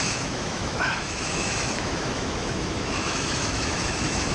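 Sea surf surging and washing over shoreline rocks: a steady rushing wash of white water.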